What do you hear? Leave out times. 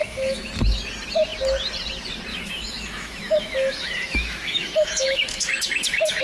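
A chorus of wild birds singing and calling together.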